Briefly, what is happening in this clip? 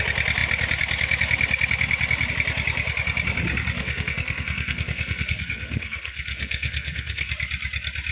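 Massey Ferguson diesel tractor engine running steadily under load while pulling a tined cultivator through the soil.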